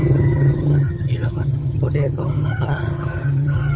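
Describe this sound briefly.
A small engine running, with a fast, even pulse.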